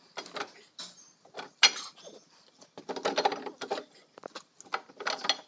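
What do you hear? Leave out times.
Irregular metallic clicks, knocks and rattles of hand tools and steel parts being worked on a backhoe loader's lift arm and cylinder during an oil seal replacement.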